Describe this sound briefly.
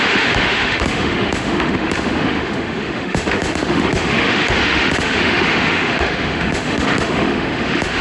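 Fireworks display: many sharp bangs of bursting shells in quick, irregular succession over a continuous low rumble.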